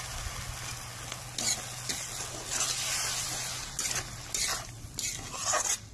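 Fried katla fish and red masala gravy sizzling in a metal kadai while a metal spatula stirs, its blade scraping and clicking against the pan several times, more often in the second half.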